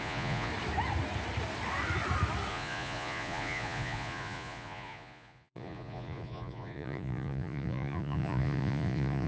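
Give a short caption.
Fountain jets splashing steadily.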